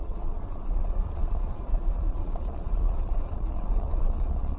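Steady low rumble of a car's engine and road noise heard from inside the cabin, with no impact.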